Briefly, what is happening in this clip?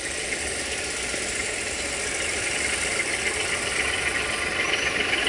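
Diesel engine of a CFR 060-DA (LDE2100) diesel-electric locomotive running, a Sulzer 12-cylinder, growing gradually louder as the locomotive approaches.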